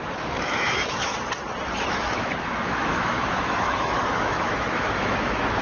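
Steady rushing road-traffic noise, mixed with the roll of inline skate wheels on rough asphalt close by. A few sharp clicks sound in the first second and a half.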